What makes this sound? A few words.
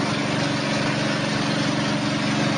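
machine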